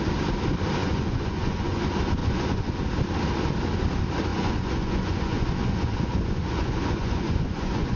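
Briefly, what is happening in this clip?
2006 Dodge Ram 1500 pickup's engine running steadily at idle.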